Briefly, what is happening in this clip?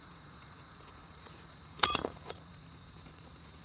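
Night insects, crickets, chirring steadily.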